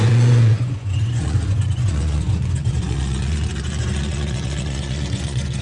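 Supercharged V8 of a 1964 Chevelle revving hard as the car rolls past, dropping off sharply just before a second in, then running steadily as it drives slowly away.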